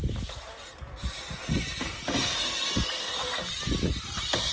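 BMX bike riding on concrete skate-park ramps: tyres rolling and rubbing over the concrete, with the rear hub's freewheel ticking and a few knocks from the bike.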